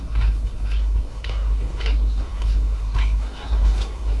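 A mouthful of rye bread being chewed close to the microphone, giving short crunching clicks at an uneven rhythm of about one or two a second over a steady low hum.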